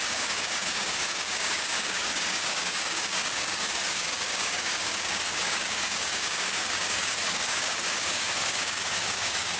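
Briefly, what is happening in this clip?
Small two-tier waterfall, water pouring down rocks and over a low stone ledge into a pool: a steady, even rush of falling water.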